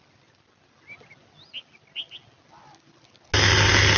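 A few faint bird chirps, then a loud, steady hissing noise starts abruptly near the end.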